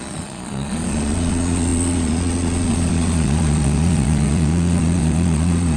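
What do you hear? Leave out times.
Semi-truck's diesel engine from inside the cab as the driver shifts a manual gearbox.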